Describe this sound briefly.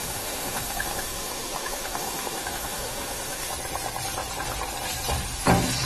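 Rosette-shaped khvorost dough frying in a small pot of hot oil: a steady, gentle sizzle, with a few short knocks as the wooden spatula and stick touch the pot.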